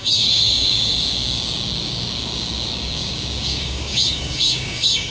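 A cicada singing: a run of short, rhythmic pulses, about two or three a second, gives way about half a second in to a continuous high buzz that lasts some three seconds and tails off, after which the pulsing resumes.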